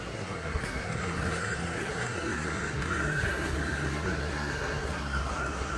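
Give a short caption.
Street traffic.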